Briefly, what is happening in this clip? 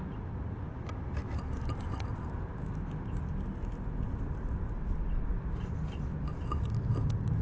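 Steady low rumble of road traffic, with scattered light clicks and taps.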